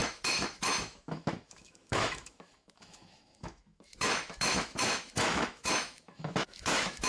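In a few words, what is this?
mallet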